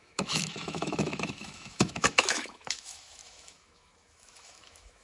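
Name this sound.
toy car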